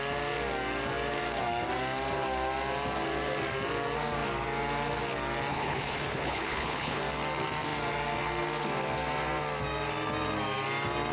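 Brush cutter engine running at high revs with a shredder blade cutting weeds, its pitch wavering and dipping as the blade takes load.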